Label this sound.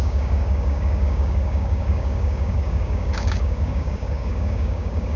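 diesel locomotive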